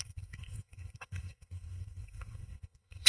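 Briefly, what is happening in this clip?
Close mouth sounds of a hard lemon candy, a VC-3000 vitamin C throat drop, being sucked and chewed, with scattered clicks.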